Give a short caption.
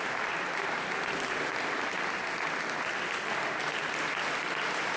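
Concert-hall audience applauding steadily, many hands clapping at once, with sharp single claps standing out.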